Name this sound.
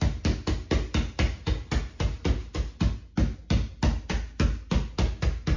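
spoon hitting bag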